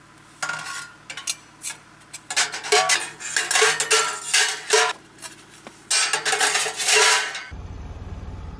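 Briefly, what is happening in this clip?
Metal clanking and clinking as a small metal camping wood stove and its parts are handled and packed away: a quick run of knocks with a short metallic ring.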